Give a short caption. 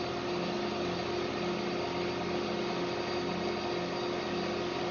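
WindyNation 8-inch electric linear actuators running with a steady motor whir as they lower the jet boat's motor hatch and raise it again.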